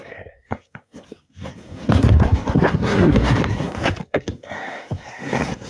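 A dog scuffling on a bed right against the phone, with bedding and the phone rustling. A few clicks and knocks at first, then loud scuffling from about one and a half seconds in, easing off near the end.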